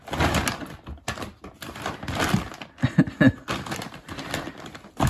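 Fabric of a cat play tent rustling and crinkling irregularly as two kittens wrestle and scramble inside it, with a few light knocks.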